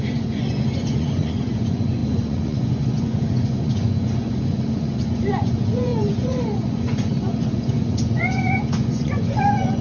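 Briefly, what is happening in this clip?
Supermarket background: a steady low hum along a refrigerated aisle, with scattered faint voices.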